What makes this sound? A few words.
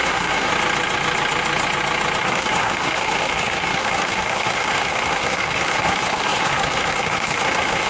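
truck engine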